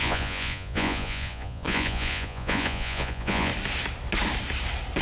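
Coarse quartz aggregate being hand-broadcast onto wet MMA resin primer: short rustling hisses of grains landing, about one every second.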